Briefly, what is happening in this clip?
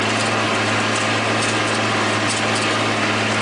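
John Deere 8100 tractor's six-cylinder turbo-diesel engine running steadily at about 1,760 rpm, heard from inside the cab while it pulls a disk ripper through the field.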